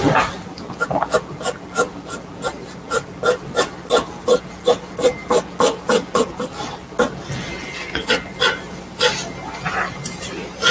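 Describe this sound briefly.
Graphite pencil shading on drawing paper.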